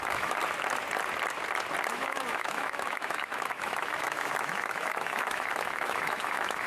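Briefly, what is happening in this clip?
Audience applauding: dense, steady hand-clapping from a crowd, with a few faint voices mixed in.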